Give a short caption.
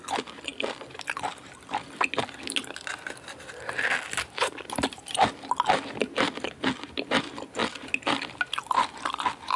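Close-miked biting and chewing of raw coconut worms (palm weevil larvae) in fish sauce: a dense, continuous run of short mouth clicks and smacks.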